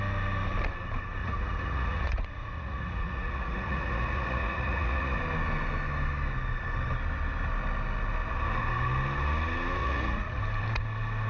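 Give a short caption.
BMW K1300S inline-four engine heard onboard while riding. The engine note drops as the bike slows.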